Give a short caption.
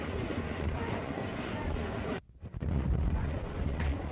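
Outdoor crowd ambience: indistinct voices with wind buffeting the microphone.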